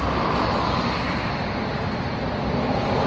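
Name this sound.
traffic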